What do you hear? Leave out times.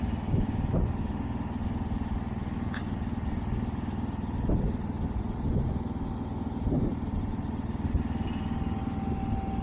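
A small vehicle engine running steadily.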